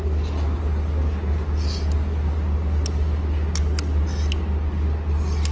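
Clothes hangers sliding along a rack and clicking against each other as garments are pushed aside: soft scrapes, then several sharp clicks in the second half. A steady low hum runs underneath.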